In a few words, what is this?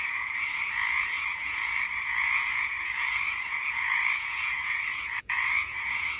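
frogs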